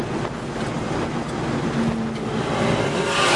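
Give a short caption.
GMC Syclone's turbocharged 4.3-litre V6 heard from inside the cab, running hard on track, its note stepping and sliding up and down in pitch over a steady rush of wind and road noise.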